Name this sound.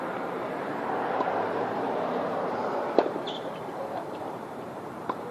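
tennis racket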